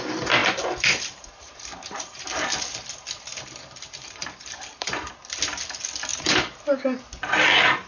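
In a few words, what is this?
construction toy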